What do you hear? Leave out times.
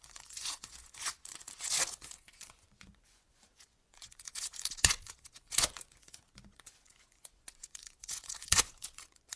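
Foil wrappers of Panini Contenders football card packs being torn open by hand: crinkling foil with several sharp rips.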